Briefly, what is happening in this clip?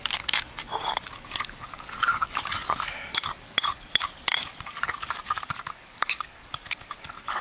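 Stone pestle pounding and mashing chilies and garlic in a wet sauce in a stone mortar, with a metal spoon in the bowl: irregular sharp knocks of stone on stone and wet squelches.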